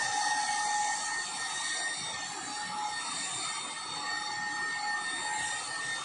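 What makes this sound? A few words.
polisher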